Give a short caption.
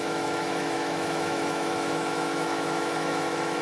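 An air compressor running alongside a CNC router spindle milling clear acrylic with a small end mill, while an air jet blows the swarf away. Together they make a steady mechanical hum with several held tones over a hiss.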